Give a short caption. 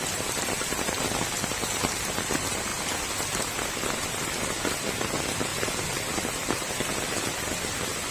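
Heavy rain falling steadily on seedling beds, puddles and wet ground.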